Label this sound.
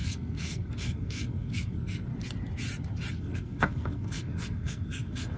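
sponge brush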